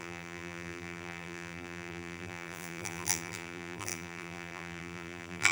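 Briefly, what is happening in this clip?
Metal ladle clinking against a metal cooking pan full of whole amla.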